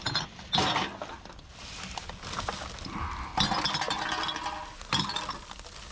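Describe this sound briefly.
Aluminium drink cans and glass bottles clinking and knocking together, with a plastic bin bag rustling, as gloved hands rummage through a bag of rubbish.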